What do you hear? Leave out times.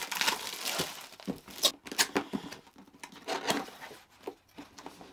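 A power supply's cardboard retail box being unpacked by hand.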